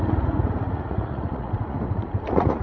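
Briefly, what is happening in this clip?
Keeway Brusco 125 motorcycle engine running on the move, its pitch rising and falling with the throttle.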